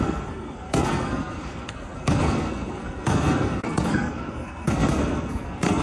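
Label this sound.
fireworks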